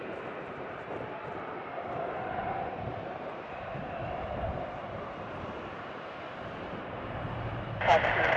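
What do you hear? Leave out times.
Twin GE F414 turbofans of F/A-18F Super Hornets whining at taxi power, a steady jet hum with slight shifts in pitch. Later, two loud bursts of air-band radio transmission from a scanner cut in and out abruptly, louder than the jets.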